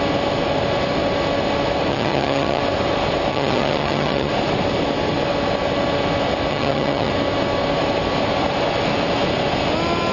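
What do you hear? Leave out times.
Multiplex EasyStar II's electric pusher motor and propeller whining steadily in flight.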